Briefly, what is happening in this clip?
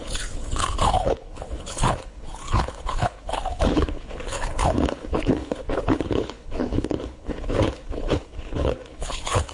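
White crushed ice being bitten and chewed: a dense, irregular run of sharp, loud crunches and crackles.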